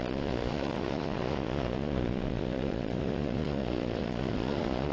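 Ocean surf breaking and foamy water washing over the sand in shallow water, a steady rushing that swells slightly toward the end, with some wind buffeting the microphone.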